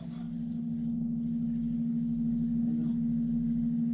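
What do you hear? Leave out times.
Electric trolling motor humming steadily on a small aluminium boat.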